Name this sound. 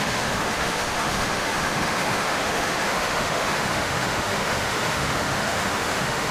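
rain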